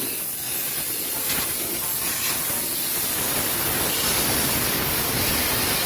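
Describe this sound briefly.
Compressed-air blow gun hissing steadily as it blows a freshly cleaned truck dashboard dry.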